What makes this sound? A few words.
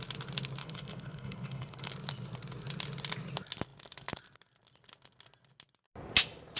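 fire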